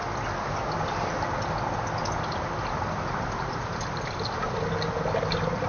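Distilled water being poured into the radiator filler of a 2006 Honda CBR1000RR to flush the cooling system: a steady pour and trickle, with a faint hum joining about four and a half seconds in.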